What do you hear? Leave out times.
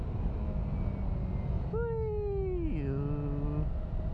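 Yamaha YZF-R3 parallel-twin engine under way, heard from on the bike through heavy wind rush on the microphone.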